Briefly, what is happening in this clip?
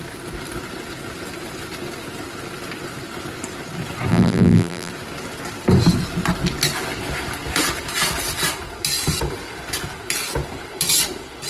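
Vegetables and sauce sizzling in a hot steel wok.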